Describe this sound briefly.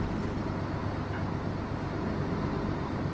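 Diesel city bus's engine running with road noise, heard from inside the bus.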